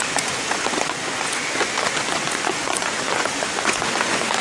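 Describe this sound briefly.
Steady rain falling, with many separate drops tapping close by.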